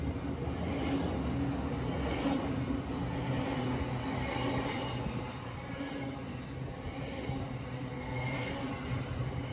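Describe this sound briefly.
Freight train's container wagons rolling past close by: a steady rumble of steel wheels on rail, with irregular clicks as the wheels cross rail joints.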